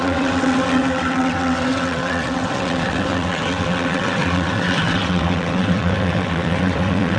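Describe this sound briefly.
CSX GE diesel locomotives (an ES44AH and a CW44AC) rolling past close by, their engines a steady drone that slowly fades. Later, a CSX CW44AC leading a coal train approaches, its wheels knocking in a quick series over the rail joints and switches.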